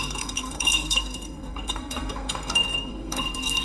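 Light clinks and taps of laboratory glassware at a bench, with a faint glassy ring, as a beaker of water is handled for a salt-dissolving demonstration.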